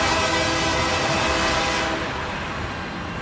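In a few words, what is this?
laundromat machines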